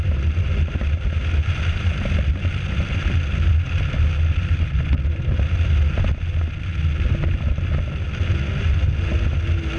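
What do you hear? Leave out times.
Wind buffeting a camera microphone mounted on the outside of a sports car during an autocross run, with the car's engine underneath, its pitch rising and falling as the driver accelerates and brakes between cones.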